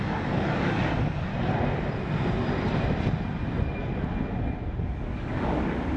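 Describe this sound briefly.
Airbus A321-211's CFM56 turbofan engines at takeoff thrust: a loud, steady roar with a high whine as the jet rolls past. It eases slowly as the aircraft lifts off and climbs away.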